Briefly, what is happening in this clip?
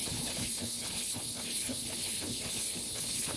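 Homemade compressed-air ram engine running, its valves exhausting air in a loud, steady hiss with a fast pulsing beat from the strokes, over a steady low hum.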